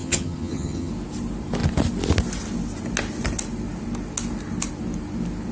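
Computer pointer-button clicks on a laptop: a handful of short sharp clicks at irregular spacing, with a small cluster a little over one and a half seconds in, over a steady low hum.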